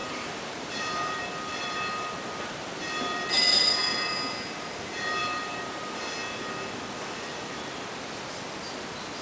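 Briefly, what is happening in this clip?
Altar bells rung by hand in short metallic peals.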